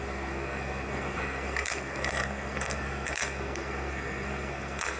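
3x3 Rubik's Cube being turned fast in a speed solve: its plastic layers click and clack in quick clusters from about two seconds in, over a steady background hiss.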